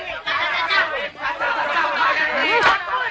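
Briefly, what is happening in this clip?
Several men's voices talking over one another in a busy babble of chatter.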